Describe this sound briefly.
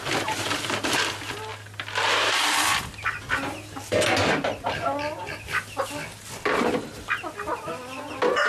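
Chickens clucking and a rooster crowing several times.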